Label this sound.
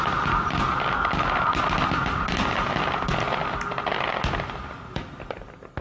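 fireworks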